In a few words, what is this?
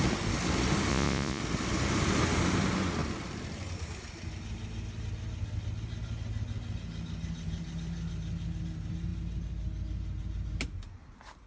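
car engine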